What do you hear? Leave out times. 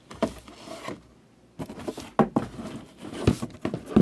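Packs of 2023 Prizm football cards being torn open and the cards handled: irregular tearing, crinkling, small scrapes and clicks.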